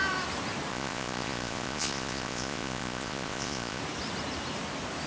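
Outdoor ambience: a steady low background hiss, with a short bird chirp right at the start and a single sharp click about one and a half seconds in.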